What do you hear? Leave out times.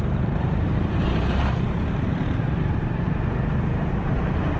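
Motorcycle engine running steadily at low speed amid city traffic noise, heard from the bike.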